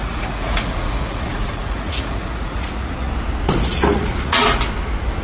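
Steady low rumble of a furnace burner, with a few metal clinks and two louder metallic clanks about three and a half and four and a half seconds in.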